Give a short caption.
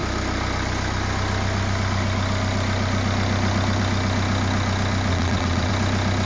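Renault 1.5 dCi four-cylinder turbodiesel idling steadily on its test run with a freshly fitted timing belt.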